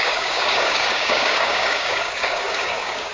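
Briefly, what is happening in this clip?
African elephants splashing in a shallow waterhole: water sloshing and splashing in uneven surges that rise and fall.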